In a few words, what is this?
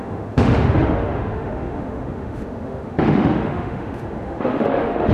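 fireworks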